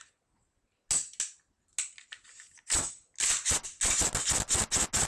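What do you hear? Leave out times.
Sharp metallic clicks and clacks of a semi-automatic pistol's slide being worked on its frame during reassembly. A single click comes first.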